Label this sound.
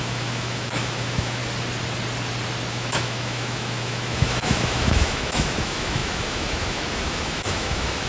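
clock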